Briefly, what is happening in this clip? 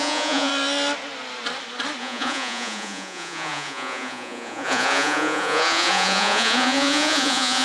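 Race car engine revving hard through a cone slalom, its pitch climbing and dropping again and again as the car accelerates and lifts between chicanes.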